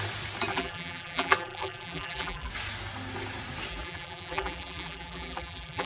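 Pieces of rice-field frog meat sizzling in a steel frying pan while a slotted metal spatula stirs them, scraping and clicking irregularly against the pan. The sharpest click comes about a second in.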